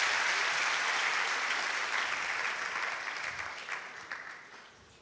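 Audience applauding, a steady clatter of many hands that dies away about four to five seconds in.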